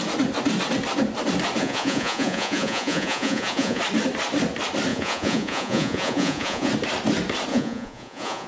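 Stanley handsaw cutting into an oak joist in quick, even back-and-forth strokes that stop about seven and a half seconds in. The saw is blunt, so the cut goes slowly by brute force.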